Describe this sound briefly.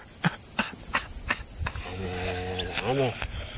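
Crickets chirping in a steady, fast-pulsing high trill.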